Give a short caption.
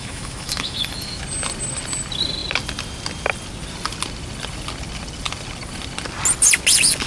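Young wild boar feeding on scattered bait: crunching and rustling with many small clicks, and a few brief high squeaks.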